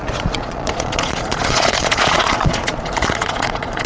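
Crinkling and crackling of a trading card pack's foil wrapper being handled, with many quick sharp clicks, busiest about halfway through.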